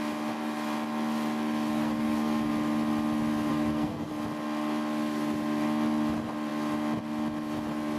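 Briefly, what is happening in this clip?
Motorboat engine running steadily at speed while towing, a constant drone, over the rush of water from the wake.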